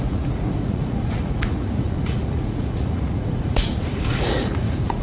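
Low steady room hum with a few small sharp clicks and a brief soft rustle, like light handling of phones or papers at a table; one sharp click about three and a half seconds in is the loudest.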